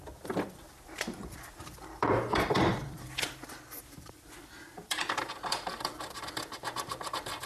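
Metal suspension parts and hand tools being worked on a car's lower control arm: scattered light clicks, a few heavy knocks about two to two and a half seconds in, then a run of fast, light clicks from about four and a half seconds in.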